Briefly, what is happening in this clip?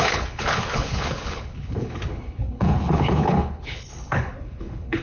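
Clear plastic food-storage canisters being handled and set onto a kitchen cabinet shelf as the cabinet door is worked.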